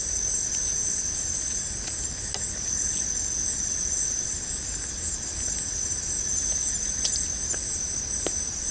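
Chorus of night insects: a steady, high-pitched pulsing trill. A single sharp click about two seconds in, and a few fainter ticks near the end.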